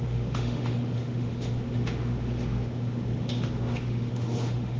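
Close-miked eating: scattered light clicks of a metal fork and spoon against glass plates and of mouth noises while chewing, at irregular spacing, over a steady low hum.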